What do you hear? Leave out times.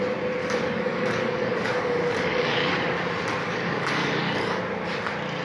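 Electric arc welding on the steel bars of a grill gate: the arc crackles and hisses steadily.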